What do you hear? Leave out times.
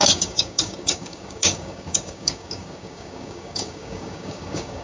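Small precision screwdriver clicking and ticking against the screws and metal case of a network switch as it is taken apart.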